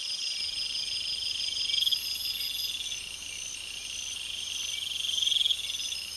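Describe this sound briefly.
Night-time chorus of singing insects.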